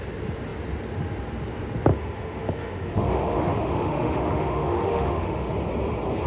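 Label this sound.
workshop noise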